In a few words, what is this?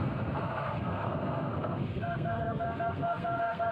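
vehicle horn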